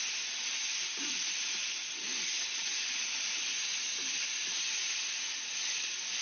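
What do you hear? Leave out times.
Iwata Eclipse airbrush running on about 80 PSI, spraying paint in a high hiss that swells and fades with each pen stroke of the lettering.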